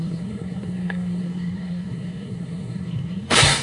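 A single sharp airgun shot fired at a fish in the water, about three and a half seconds in, over a steady low hum.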